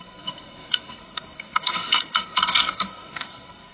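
An irregular run of sharp clicks and taps, a few single ones and then a quick cluster in the middle.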